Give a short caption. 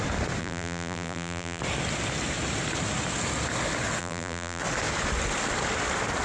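Mountain stream flowing over rocks.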